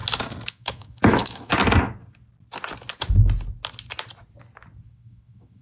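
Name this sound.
plastic bag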